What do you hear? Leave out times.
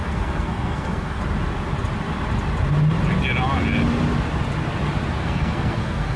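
Steady engine and road noise inside the cabin of a 2003 Chevrolet Suburban cruising on the freeway.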